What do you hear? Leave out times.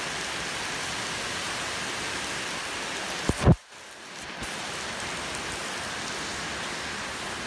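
Rain falling steadily, an even hiss.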